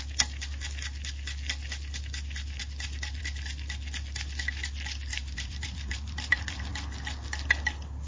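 Screwdriver turning an idle mixture screw, with its spring, into a Ford Motorcraft two-barrel carburetor body: a run of fine, irregular ticks and scrapes over a steady low hum.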